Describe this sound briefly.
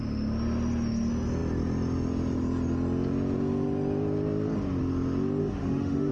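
ATV engine running under riding throttle, its pitch rising and falling again and again as the rider speeds up and eases off.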